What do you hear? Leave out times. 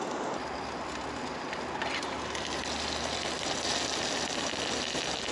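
Odoland gas camping stove burner hissing steadily on a low flame under a pot.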